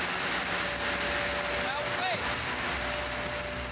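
Steady engine-room noise of a crab fishing boat: the diesel engine running with a low hum, a broad rushing noise and a thin steady whine, joined by a few short rising-and-falling tones about halfway through.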